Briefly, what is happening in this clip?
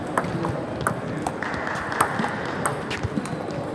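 Table tennis balls clicking sharply off bats and tables in rallies, many short knocks at irregular spacing over a steady hum of hall background noise.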